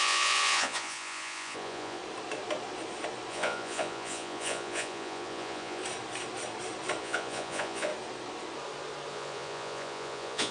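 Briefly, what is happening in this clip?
Metal lathe running with a steady motor and gear whine while turning a large threaded tube.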